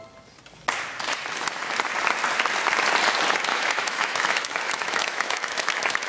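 The last held note of the string orchestra cuts off, and after a brief lull, about a second in, the audience breaks into loud, steady applause.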